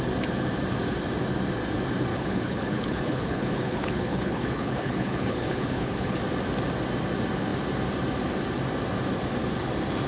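Airliner cabin noise in flight: the steady low rumble of the engines and rushing air, heard from inside the cabin at a window seat.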